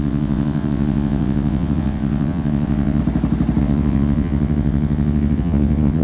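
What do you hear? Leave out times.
2018 Suzuki DR650's air-cooled single-cylinder four-stroke engine idling steadily on a stand.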